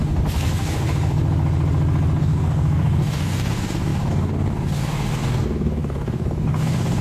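A small boat engine running steadily with a fast, even beat as the longboat travels upriver. Over it is a hiss of heavy rain that swells and fades several times.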